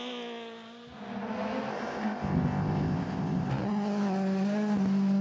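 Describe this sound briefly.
WRC Rally1 cars' turbocharged four-cylinder engines at full throttle, the engine note rising and dropping with each gear change.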